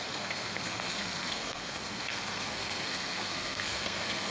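Heavy rain falling steadily on wet brick paving, an even hiss with one sharp tick a little under two seconds in.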